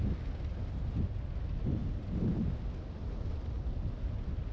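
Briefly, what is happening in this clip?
Wind buffeting the microphone of a camera carried aloft on a kite line: a loud, uneven low rumble that surges in gusts.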